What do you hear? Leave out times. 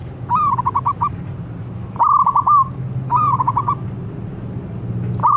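Zebra doves (perkutut) cooing.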